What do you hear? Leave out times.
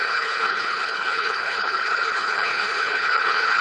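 Harley-Davidson motorcycle engine running steadily at low cruising speed, with other motorcycles close by, heard through a helmet-mounted camera.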